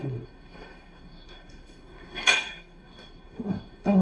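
Forks clinking against plates during a meal, with one sharp metallic clink about halfway through.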